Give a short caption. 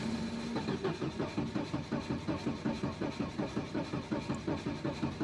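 Starter motor cranking a 1990 Volvo 740's 2.3 litre four-cylinder petrol engine over and over with a fast, even beat of compression strokes. The engine does not fire because its fuel injectors are disconnected. The cranking is strong and steady, the engine's low compression making it easy to turn.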